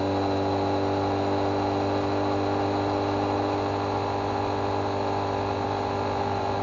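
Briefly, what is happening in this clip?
Motorcycle engine running at a steady cruising speed, its hum drifting slightly in pitch as the speed changes, over a steady hiss of wind and road.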